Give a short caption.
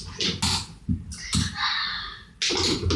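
Clothing rustling.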